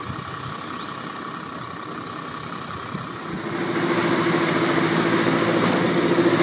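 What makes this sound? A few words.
car engine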